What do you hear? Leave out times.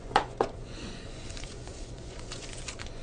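Plastic shrink wrap and foil trading-card pack wrappers crinkling and tearing as a hobby box is unwrapped and its packs ripped open, in irregular rustles and crackles.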